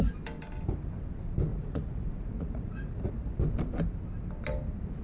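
Bolt of a Savage Model 12 bolt-action rifle being worked by hand: a sharp metallic click about a quarter-second in, then scattered clicks, short metal-on-metal slides and clinks over the next few seconds.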